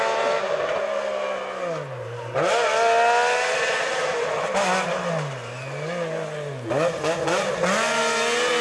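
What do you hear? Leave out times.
MG Metro 6R4 Group B rally car's 3.0-litre V6 engine driven hard, its pitch climbing steeply through the gears and dropping sharply on the overrun and downshifts, over and over.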